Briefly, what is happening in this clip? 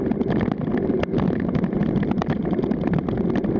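Zero FX electric motorcycle under way: a loud, steady rush of wind and road noise, with a low hum from the electric drive that slowly rises and falls in pitch as the speed changes.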